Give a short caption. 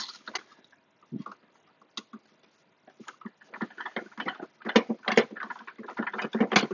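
Phillips screwdriver driving small screws by hand into the plastic shoulder housing of an Omnibot 5402 robot arm.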